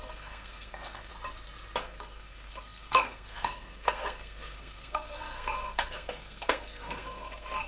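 Onions frying in hot oil in a pot, a steady sizzle, browning toward reddish-brown. A spoon stirs them, scraping and knocking sharply against the pot now and then.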